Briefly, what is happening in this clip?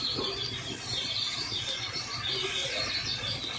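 Birds chirping repeatedly in the background, over a faint hiss as dry-roasted semolina pours into simmering water in a metal kadai.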